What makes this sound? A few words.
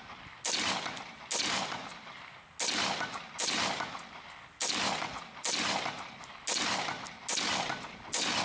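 rifle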